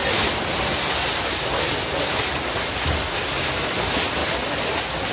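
Steady, even outdoor background noise with no distinct events.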